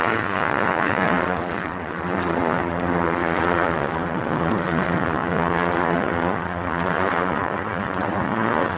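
Aircraft engine noise at an airshow: a loud, rough, continuous roar with a low pitched drone underneath, swelling and easing several times as the aircraft passes.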